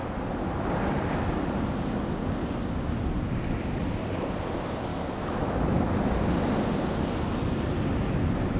Bamburgh Lighthouse, The Wynding, Bamburgh, UK - incoming tide ...
incoming tide ... lavalier mics clipped to a bag ... in the lee of wall ... blowing a hooley ...